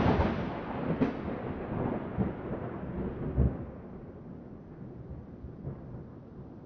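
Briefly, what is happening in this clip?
Thunder: a low rumble builds.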